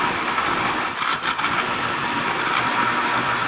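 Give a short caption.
Index vertical milling machine running.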